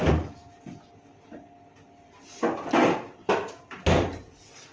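Refrigerator door being opened and shut: a handful of separate knocks and thumps, the loudest a heavy thump about four seconds in.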